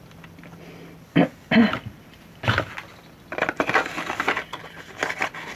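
Handling noise: a small cardboard product box and a plastic tube being picked up off the table, heard as several short rustles and knocks.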